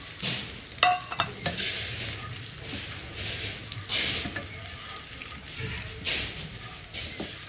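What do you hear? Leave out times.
Garlic paste frying with cumin and coriander in hot oil, sizzling steadily while it is stirred.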